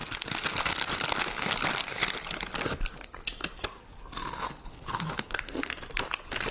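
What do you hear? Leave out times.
Close-up crunching and chewing of crisp Balaji chips, with plastic snack packets crinkling.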